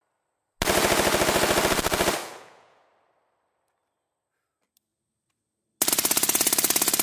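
Short-barrelled AR-style rifle fitted with a suppressor, firing two long fully automatic bursts about five seconds apart. Each burst lasts about a second and a half and its echo dies away after it.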